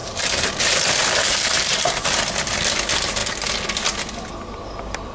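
Clear plastic bag of boilies being handled, the plastic crinkling. It starts about half a second in, is loudest for the next second or so, then thins out into scattered crackles.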